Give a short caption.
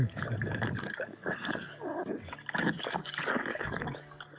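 Water gurgling and sloshing as picked up by a camera held underwater in a shallow creek, with many small irregular knocks and rustles as hands and legs move among the rocks.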